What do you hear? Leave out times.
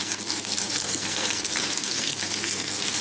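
Sliced ivy gourd (tindora) frying in hot oil in a kadai with green chillies and curry leaves. It gives a steady, even sizzle.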